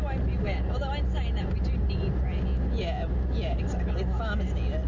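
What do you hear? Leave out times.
Steady low rumble of a moving car's engine and tyres, heard from inside the cabin under the occupants' voices.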